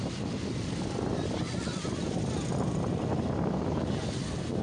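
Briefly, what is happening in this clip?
Wind rushing over the microphone of a motorcycle on the move, with engine and road noise underneath; a steady, dense low noise.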